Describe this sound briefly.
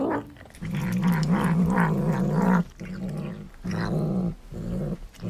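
Domestic cats vocalising: drawn-out, wavering meows.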